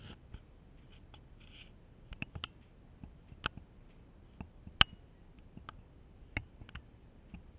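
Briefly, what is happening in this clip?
Irregular sharp clicks and taps with brief rustling, as fingers handle the camera body close to its built-in microphone.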